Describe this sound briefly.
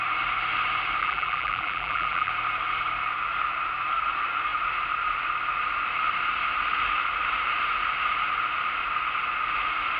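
2008 Honda Nighthawk 250's parallel-twin engine running steadily at road speed, under wind and road noise on a bike-mounted camera's microphone.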